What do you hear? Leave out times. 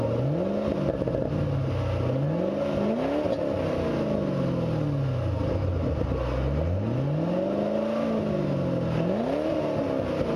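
2008 Ford Mustang GT California Special's 4.6-litre V8 idling and being free-revved through its stock dual exhaust, heard from behind the car: about eight blips of the throttle, each rising and dropping back to idle.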